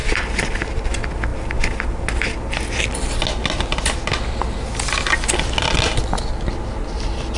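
A plastic Blu-ray case and its paper cover-art sheet being handled on a table: scattered light clicks, taps and scrapes, the sharpest knock about five and a half seconds in.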